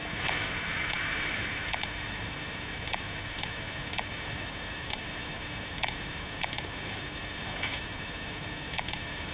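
Computer mouse buttons clicking: irregular single and paired clicks, roughly one every half second to a second.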